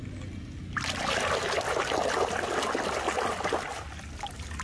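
Water trickling and splashing over a muddy toy as it is rinsed clean, starting about a second in.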